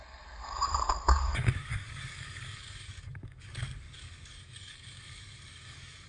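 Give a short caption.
Wind buffeting a moving camera's microphone, a fluctuating low rumble, with skis sliding and scraping over packed snow and a few faint clicks.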